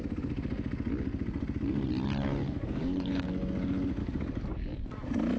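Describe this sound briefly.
Kawasaki KX450F dirt bike's single-cylinder four-stroke engine running under way while ridden, its revs rising and falling continuously with the throttle.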